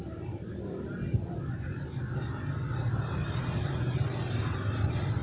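Low, steady rumble of a vehicle engine, growing gradually louder through the second half.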